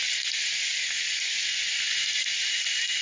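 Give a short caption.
A thin, high-pitched crackling hiss: a steady hiss with scattered sharp crackles and clicks, and no low sound at all.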